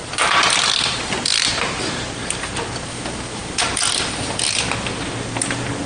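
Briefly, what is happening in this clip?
Hand ratchet clicking in short, irregular bursts as cylinder head bolts are snugged down, with brief pauses between strokes and bolts. This is the snug-up pass before the bolts are torqued.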